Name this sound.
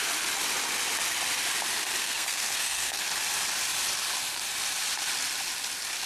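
plastic bag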